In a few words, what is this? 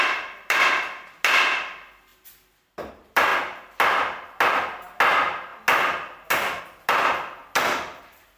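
hammer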